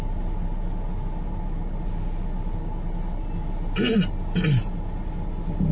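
Steady low road and engine rumble inside a car's cabin, then a person coughs twice about three and a half seconds in.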